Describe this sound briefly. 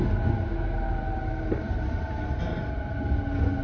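Running sound inside a JR East E217-series electric multiple unit slowing down: the traction motor whine falls steadily in pitch over a constant low rumble, with a few sharp clicks from the wheels on the rails.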